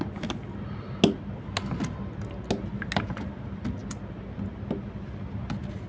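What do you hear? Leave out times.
Utility knife and fingers working a pink magic clay block in its plastic wrapper.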